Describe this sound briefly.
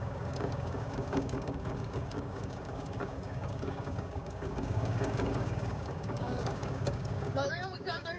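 Golf cart's engine running steadily as the cart drives along a dirt track.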